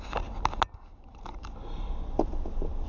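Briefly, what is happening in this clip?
Fingers handling the dash camera right at its microphone.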